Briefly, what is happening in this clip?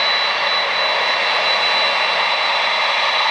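JAL Boeing 767 taxiing on its two turbofan engines at low power: a steady jet whine with a high, held tone over a rushing hiss.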